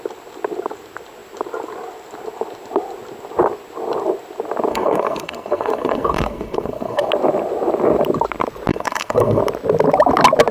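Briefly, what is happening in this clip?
Muffled underwater gurgling and sloshing from a spearfisher's movements, with irregular knocks and clicks.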